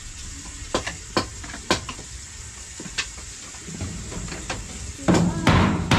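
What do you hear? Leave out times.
Scattered sharp knocks and taps of hand-tool work on a bamboo roof beam.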